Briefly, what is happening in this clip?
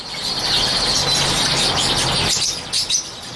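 Pet birds calling: repeated short trilled calls, high-pitched, with many sharp clicks and taps in between.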